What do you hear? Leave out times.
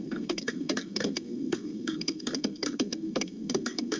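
Many hammers striking in a dense, irregular clatter, pitched down to sound deeper, over a steady low hum.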